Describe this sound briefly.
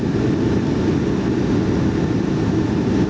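Boeing 757-200 jet airliner in its initial climb, heard from inside the cabin: a steady low rumble of the Pratt & Whitney turbofans at climb thrust mixed with airflow rushing past the fuselage, with a faint steady whine above it.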